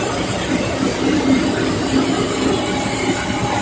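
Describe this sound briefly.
Steady drone of running machinery: a continuous mechanical noise with a low hum and a faint high whine, holding even throughout.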